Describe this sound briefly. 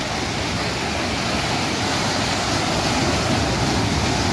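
Rough sea surf washing and breaking against the rocks of a breakwater, with wind on the microphone.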